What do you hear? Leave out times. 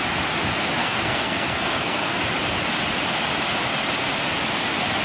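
Tortum Waterfall's many streams of water plunging down a rock cliff: a steady, even rush of falling water that does not change.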